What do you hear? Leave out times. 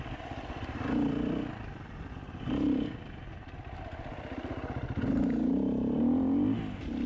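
Dirt bike engine under way on a trail, the throttle opening and closing, with several louder bursts of acceleration between quieter stretches, heard from a helmet-mounted camera.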